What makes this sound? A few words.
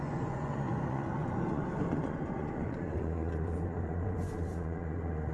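diesel truck engine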